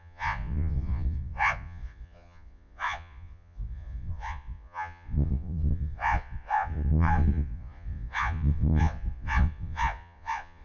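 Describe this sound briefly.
Small dog barking over and over in short, high-pitched yaps, about twenty in uneven runs. Low rumbling noise comes and goes between the barks.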